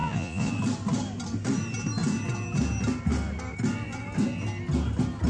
Soundscapes > Urban
protest sounds 09jan2026 minneapolis ice
2026 Anti ICE protest sounds recorded in downtown minneapolis on 09Jan2026, 2026-01-09 at 8:43 PM including a tuba, trumpet, sax, percussion drums, and various other instruments as well as chants, raw audio with a stock mastering plugin applied, explicit language, immigration protest, Minnesota Renee Good murder.
2026, drum, ice, immigration, out, protest, sax, tuba